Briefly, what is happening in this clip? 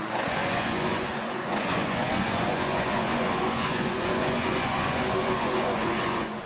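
Monster truck engine revving hard, its pitch rising and falling with the throttle.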